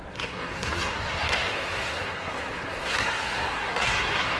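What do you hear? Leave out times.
Ice hockey game sounds in an arena: sticks and puck knocking and thudding against the boards, with voices of spectators and players calling out throughout.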